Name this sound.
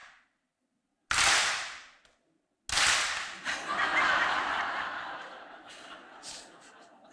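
clapping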